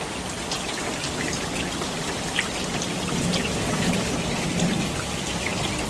Soundscapes > Nature
Autumn downpour log-cabin Axelfors part 1
Autumn downpour on the wood terrace at log-cabin deep in the forest just outside Axelfors Sweden. Stream-flow. Close to motorway. On a windy day. Original field-recording.
Autumn, backwoods, downpour, field-recording, forest, log-cabin, nature, rain, rainstorm, rooftop, Scandinavia, Sweden, torrent, wilderness, windy, woodlands